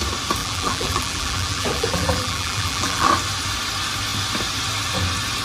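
Onion slices sizzling quietly in melted butter in a skillet, with a few light clicks of a plastic spoon stirring against the pan.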